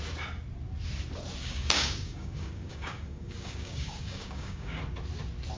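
Sharp snaps and slaps from a kenpo form done empty-handed: uniform sleeves cracking and hands striking, the loudest crack about one and a half seconds in. A steady low hum runs underneath.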